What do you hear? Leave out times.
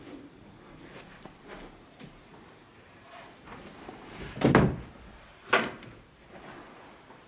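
Doors of a wooden wardrobe being opened and shut: four knocks.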